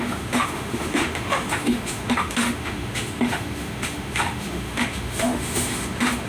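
A hand pressing shredded bamboo shoots down tightly into a large glass jar, packing out the air pockets for fermenting. It gives irregular soft crunches and clicks, about one or two a second.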